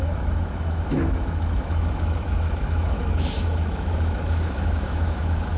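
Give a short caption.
A train's diesel engine running with a steady low rumble. Compressed air hisses over it.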